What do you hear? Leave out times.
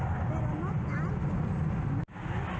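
Steady road and engine noise inside a moving Mazda car's cabin.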